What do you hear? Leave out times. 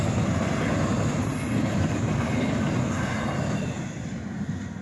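Double-stack intermodal freight cars rolling past.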